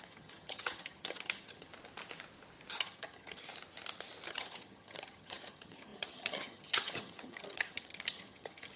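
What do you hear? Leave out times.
A 35 cm sheet of kami origami paper rustling and crinkling as hands fold and crease it, in quick irregular crackles.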